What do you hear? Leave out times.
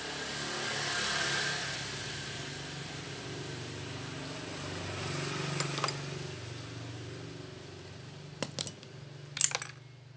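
Metal tools and parts clinking and knocking several times during motorcycle engine disassembly.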